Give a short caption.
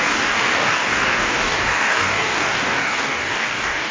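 Audience applauding steadily.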